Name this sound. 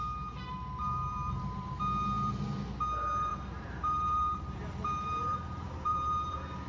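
fire engine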